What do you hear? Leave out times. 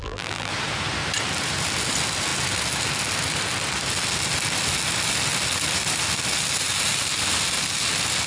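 A few light clinks of a fork in a stainless pot of saucy chicken wings.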